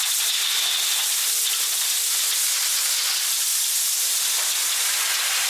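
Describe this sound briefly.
A Volvo wheel loader's engine is running.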